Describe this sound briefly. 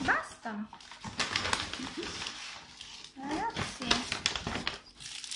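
A brown paper shopping bag rustling and crinkling as it is handled and rummaged through.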